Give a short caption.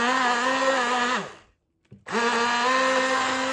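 Hand-held stick blender running in a bowl of tomato chutney, in bursts.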